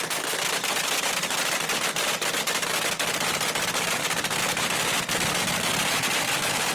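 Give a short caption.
Supercharged V8 of a front-engine dragster idling through open zoomie headers: a loud, rapid, steady crackle of exhaust pulses.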